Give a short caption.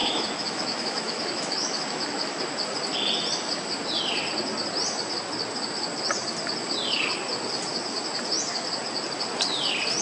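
Forest ambience: insects trilling steadily, with a thin high whine above them.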